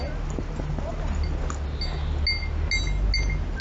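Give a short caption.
Small goat bells tinkling faintly, a dozen or so short irregular clinks as the animal moves and grazes.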